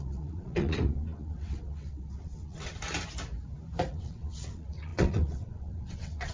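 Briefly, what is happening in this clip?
Plastic toiletry bottles knocking and clattering as they are handled and set on wire shelving: a handful of irregular knocks.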